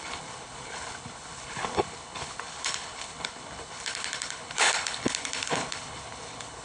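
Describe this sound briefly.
Hands handling a fine necklace chain and its pouch: scattered light clicks and ticks.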